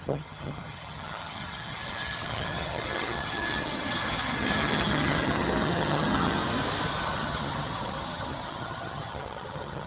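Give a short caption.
Airbus A319 jet on landing approach passing low overhead, its turbofan engines whining and rumbling.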